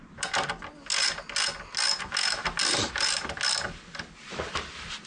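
Hand ratchet clicking through about ten short, evenly paced strokes, two to three a second, as it runs a greased titanium bolt into a motorcycle's front brake caliper. The strokes stop about three and a half seconds in.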